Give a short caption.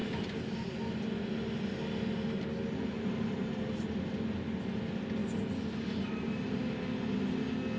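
Excavator diesel engine and hydraulics running steadily under load, heard from inside the operator's cab while the grapple picks up and loads brush.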